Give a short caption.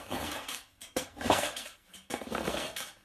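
Broom sweeping manure and old bedding across a barn floor.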